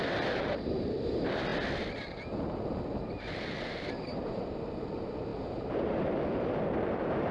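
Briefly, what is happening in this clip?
Wind rushing hard over the microphone: a loud, continuous rush that dips briefly a few times and swells again.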